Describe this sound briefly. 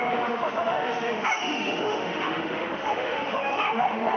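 Dogs yipping and whining over a steady hubbub of crowd chatter, with many short high calls throughout.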